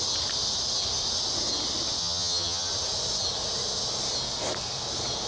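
Steady, high-pitched chorus of summer insects trilling. A small splash in the water comes near the end.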